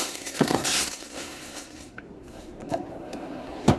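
Clear plastic shrink-wrap crinkling loudly as it is torn and peeled off a sealed trading-card box, then quieter rustling as the box is handled, with a sharp knock near the end.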